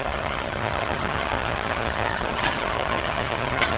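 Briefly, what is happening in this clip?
Steady rumble of passing vehicles with street noise.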